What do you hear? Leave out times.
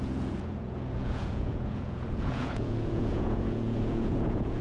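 Sea-Doo Explorer Pro 230 fishing jet ski under way, its three-cylinder Rotax engine running steadily under a rush of water and wind buffeting the microphone.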